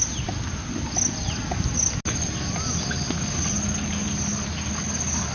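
Outdoor field ambience: a steady high insect drone, pulsing at first and then continuous, with faint short bird chirps over a low rumble.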